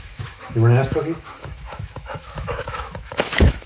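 A golden retriever makes one short, low vocal sound about a second in, among scattered light clicks and knocks, with a sharper knock shortly before the end.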